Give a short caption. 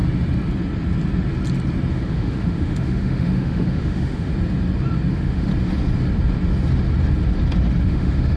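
Steady low rumble heard inside an airliner cabin while it taxis to the gate after landing: the jet engines at idle and the wheels rolling over the taxiway.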